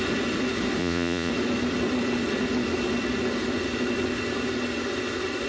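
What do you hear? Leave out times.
A Space Shuttle solid rocket booster's motor burning, picked up by a microphone on the booster itself.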